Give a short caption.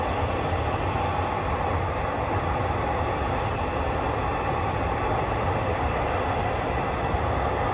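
Diesel-hauled passenger train running, heard from an open carriage window.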